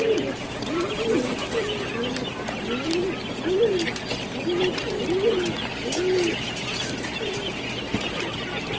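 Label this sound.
quail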